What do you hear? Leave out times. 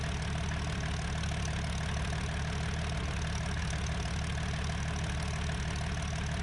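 Fairchild PT-26 Cornell's Ranger inverted inline-six engine idling steadily.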